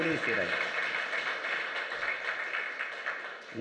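Audience applauding: a steady patter of clapping that follows the end of a sentence and fades just before the man's speech resumes near the end.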